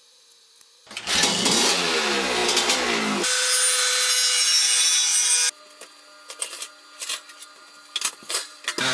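A cut-together run of workshop sounds: a motorcycle engine revving with rising pitch, then a grinder cutting metal with a loud steady hiss and whine that stops sharply, then scattered clicks and knocks, and a short loud engine burst near the end that cuts off abruptly.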